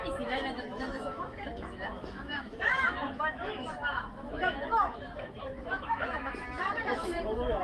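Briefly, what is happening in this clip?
Players' voices on a ball field: several people chattering and calling out at once.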